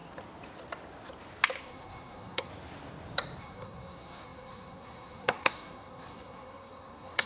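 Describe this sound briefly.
Irregular sharp plastic clicks and snaps, some twenty spread out with pauses, from the latches of a Hyundai ix35 2.0 petrol engine's ignition coil connectors being lifted and pressed to unplug them, with hands handling the wiring.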